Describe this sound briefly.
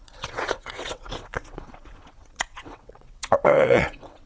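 Close-up chewing of a crisp bite of raw green mango with salt and king chilli: wet, crunching bites, repeated irregularly.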